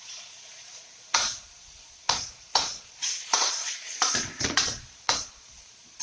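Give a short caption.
Metal ladle and spatula scraping and clanking against a steel wok while stir-frying sliced pork, over a steady sizzle.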